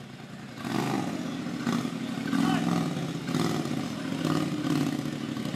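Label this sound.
UTV engine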